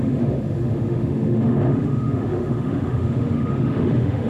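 Boeing 737-800's two CFM56-7B turbofans, a steady low rumble as the airliner passes overhead on its climb-out. A faint high whine comes in about two seconds in and fades shortly before the end.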